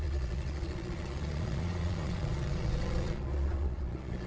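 Engine of a lifted 1955 Ford rat rod pickup accelerating on the road, heard from inside the cab. Its pitch climbs steadily, drops briefly a little over three seconds in, then climbs again.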